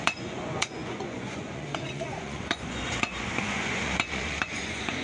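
Large butcher's knife chopping beef into pieces on a wooden log chopping block: a series of sharp, irregularly spaced knocks, about seven in all.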